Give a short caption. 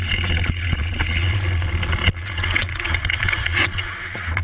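Wind buffeting the microphone of an old GoPro HD Hero action camera on a mountain bike descending a dirt trail at speed: a loud, steady rumble and hiss with knocks and rattles from the rough trail.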